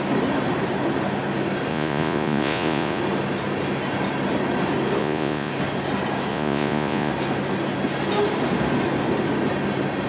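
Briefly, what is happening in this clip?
Freight cars of a long train rolling past close by: steel wheels on the rail making a steady, loud rumble with clickety-clack.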